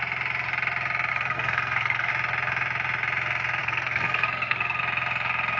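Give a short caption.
Diesel power weeder's small engine running steadily as its tines work the weedy soil between shrub rows.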